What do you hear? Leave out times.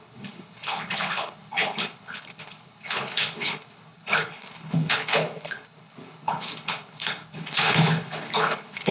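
A small dog's claws scrabbling and scratching on the sides and floor of a bathtub in irregular bursts.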